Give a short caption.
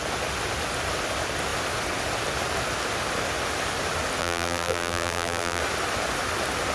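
Heavy rain falling steadily.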